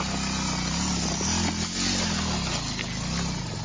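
Motorcycle engine revving up and down about once a second as the bike is ridden and pushed over loose rocks, with a few sharp knocks.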